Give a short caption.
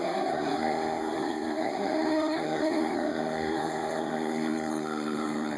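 Engine and propeller of a 42% scale Yak RC aerobatic plane, a 150cc 3W two-stroke petrol engine, running at high power to hold the plane in a nose-up hover with its tail dragging low. The engine note rises and falls several times as the throttle is worked.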